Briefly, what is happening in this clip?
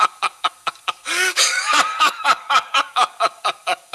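A man's long, rapid ha-ha-ha laugh of scorn in the face of death.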